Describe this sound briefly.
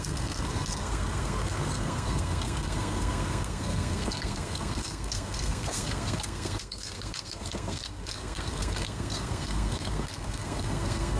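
Several hedgehogs crunching dry pellet food from dishes: a dense scatter of small irregular clicks and crunches over a steady background hiss with a faint hum, easing off briefly a few times.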